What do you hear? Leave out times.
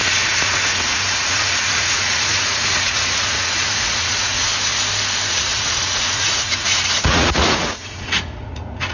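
1500 W handheld laser cutting 2 mm stainless steel sheet.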